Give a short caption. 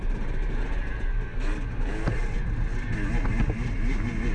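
Dirt bike engine running hard along a singletrack trail.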